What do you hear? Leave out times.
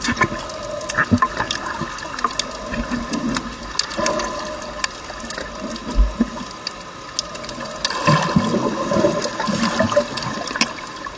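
Underwater sound through a camera's waterproof housing: muffled water movement with scattered sharp clicks.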